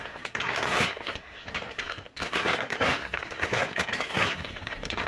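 Padded paper envelope being pulled open and handled, its paper crinkling and crackling in irregular bursts.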